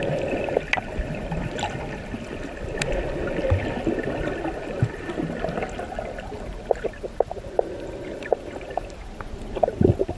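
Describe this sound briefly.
Water gurgling and sloshing, heard underwater, with many scattered sharp clicks.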